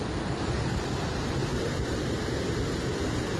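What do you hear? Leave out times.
Muddy flash-flood torrent rushing over a stony riverbed: a steady, deep rush of water that does not let up.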